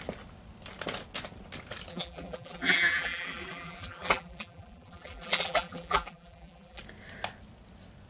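Makeup items being handled on a table: scattered light clicks and taps of small plastic cases and tools, with a brief louder swish about two and a half seconds in.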